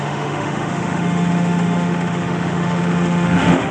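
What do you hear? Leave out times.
XCMG XT740 skid steer loader's diesel engine running at a steady idle.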